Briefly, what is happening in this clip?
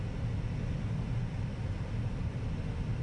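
Steady low rumble of a Jeep's engine and tyre noise on a snow-covered road, heard from inside the cabin while driving.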